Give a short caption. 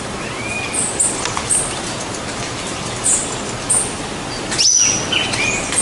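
Birds calling in woodland: many short, high-pitched chirps and squeaks scattered throughout.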